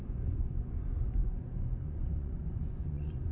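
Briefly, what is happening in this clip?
Steady low rumble of a car driving slowly, its engine and road noise heard from inside the cabin.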